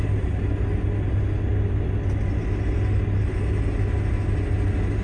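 Diesel engine of a John Deere 644E wheel loader running steadily under load as it pushes dirt, a constant low drone.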